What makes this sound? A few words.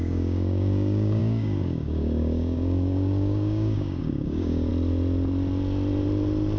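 motorcycle engine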